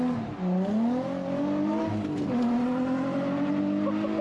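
Nissan 350Z's 3.5-litre V6, fitted with headers and an aftermarket exhaust, heard from inside the cabin while driven hard. The engine note rises and falls with the throttle, dropping sharply about half a second in and again about two and a half seconds in, then climbing slowly.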